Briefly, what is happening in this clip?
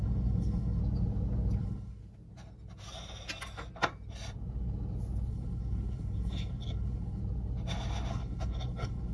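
A table knife cutting a slice of cake on a china plate: a few short scrapes against the plate and one light tap, over a steady low room hum.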